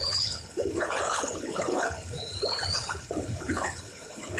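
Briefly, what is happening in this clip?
Floodwater flowing, with rain falling on its surface and irregular splashing.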